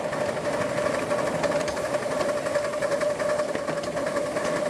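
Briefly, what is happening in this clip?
7¼ inch gauge model steam locomotive running along the track: a steady running noise of wheels and motion on the rails, with a constant tone and rapid ticking, growing slightly louder.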